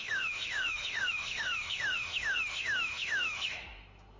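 Motion-sensor alarm padlock's siren sounding as a loud, rapid run of falling sweeps, about two and a half a second, then cutting off suddenly near the end as the lock is unlocked with its key.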